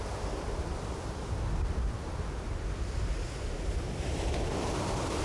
Sound of the waves, Sandy beach, Seaside, Zoom H6 M/S
17 January 2014, 13:52